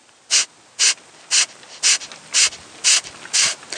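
A woman's forceful exhalations through the nose in kapalabhati breathing, the diaphragm pumping the breath out in short, sharp bursts: eight even puffs, about two a second.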